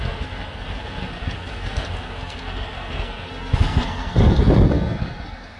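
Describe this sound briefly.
Heavy diesel engines of earth-moving machines running steadily.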